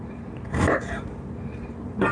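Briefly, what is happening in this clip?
Chef's knife chopping fresh ginger on a wooden cutting board: four or five separate knocks of the blade on the board, irregularly spaced.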